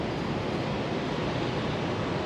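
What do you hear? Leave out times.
Steady, distant roar of a Boeing 737-800's CFM56 jet engines as the airliner rolls along the runway.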